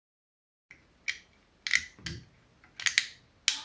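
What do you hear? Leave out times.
Hard plastic clicks as a small 3D-printed clip is pressed and snapped onto the plastic carriage cover of an Artillery Sidewinder X1 3D printer's print head.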